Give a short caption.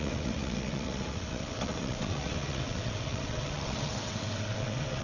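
Motorcycle engine pulling uphill.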